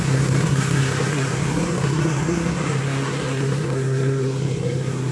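An off-road rig's engine running at a steady speed, holding one even pitch with no revving.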